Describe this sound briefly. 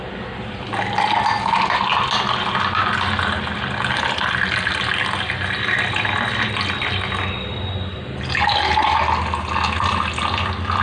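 Pink beetroot-lemon drink poured into tall glasses over ice cubes, one glass after the other.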